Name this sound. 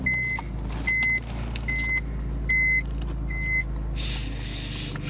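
car engine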